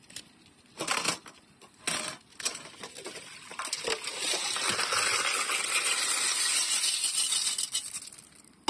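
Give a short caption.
Siput sedut snail shells clinking and rattling against a stainless-steel colander and pot in scattered sharp clicks.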